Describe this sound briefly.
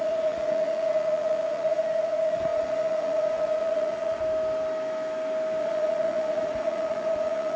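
Vacuum cleaner running with a steady high whine as its hose nozzle is drawn through a cat's fur.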